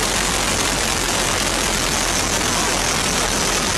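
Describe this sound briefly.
Great Lakes biplane in flight: its engine and propeller running steadily under a heavy rush of wind over the wing-mounted microphone. Loud and unbroken, with a steady low drone beneath the wind noise.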